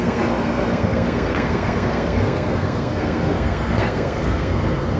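Steady distant city traffic noise, a low even rumble with a few faint clicks.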